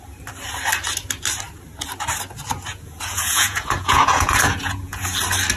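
Paper page of a picture book being handled and turned by hand: faint scratching and rustling with light clicks, getting louder over the last couple of seconds as the page lifts.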